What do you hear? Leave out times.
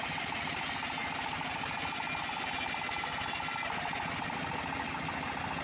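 Homemade bandsaw mill sawing through a teak log: the band blade cutting steadily along the log over the running of the mill's drive.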